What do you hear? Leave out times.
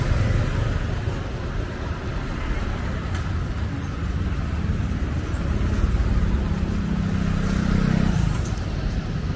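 Street traffic passing close by, a steady rumble of engines and tyres.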